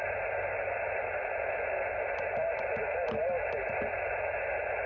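Xiegu G90 HF transceiver's speaker on 20 m sideband receive: steady, narrow band hiss with faint, warbling fragments of mistuned voices as the band is tuned. A few sharp clicks come between about two and four seconds in.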